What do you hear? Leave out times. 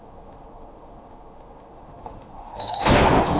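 Steady road noise inside a moving car.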